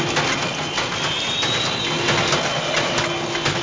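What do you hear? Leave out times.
Metal dustbin lids being banged in protest noise during a general strike, making repeated sharp clangs.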